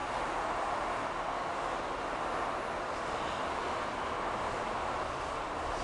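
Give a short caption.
Type-T metro car running, heard from inside the car: a steady, loud rushing noise of wheels and running gear.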